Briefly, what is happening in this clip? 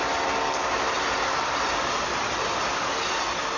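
Amtrak passenger train passing close at speed.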